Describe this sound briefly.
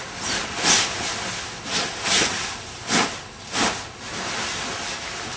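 Rustling swishes of a full ball-gown skirt with tulle and lining, worn over a hoop skirt and petticoat, as the fabric is spread and smoothed by hand.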